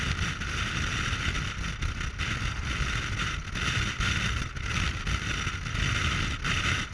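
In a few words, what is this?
wind noise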